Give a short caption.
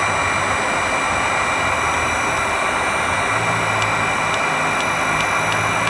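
Sumsour electric heat gun blowing air with a steady fan hiss and whine.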